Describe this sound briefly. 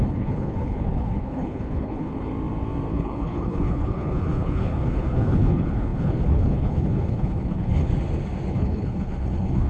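A vehicle travelling along town streets: a steady rumble of wind and road noise.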